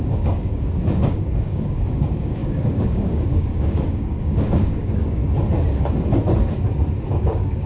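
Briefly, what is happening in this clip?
Tram running along its track: a steady low rumble of steel wheels on the rails, broken by scattered sharp clicks and knocks.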